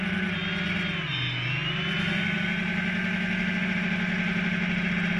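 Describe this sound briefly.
Quadcopter drone's electric motors and propellers buzzing steadily in flight, heard up close from a camera on the drone. The pitch shifts as the drone manoeuvres.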